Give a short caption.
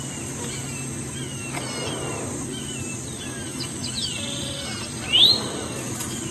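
Outdoor ambience.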